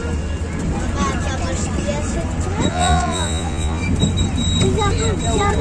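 Steady low rumble of a moving tourist train, heard from an open-sided carriage, with children's voices over it.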